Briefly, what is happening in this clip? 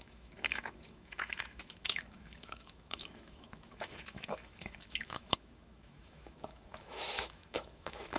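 Close-miked biting and chewing of a thin, glassy sheet of blue candy: irregular sharp crunches and crackles.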